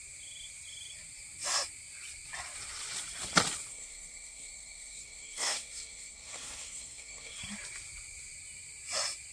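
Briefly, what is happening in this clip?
A steady, high-pitched insect chorus runs throughout.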